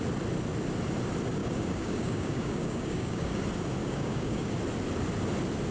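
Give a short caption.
Steady, loud low rushing noise with no distinct events or pauses.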